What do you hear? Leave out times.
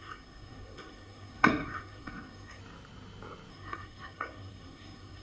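A metal knife cutting through a sponge cake and knocking against the plate beneath.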